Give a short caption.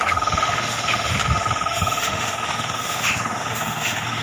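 Single-cylinder hand tractor (kuliglig) engine running steadily, with a steady high whine over its low rumble.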